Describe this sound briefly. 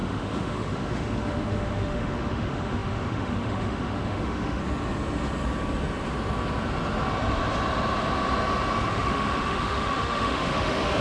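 Large gantry CNC router running.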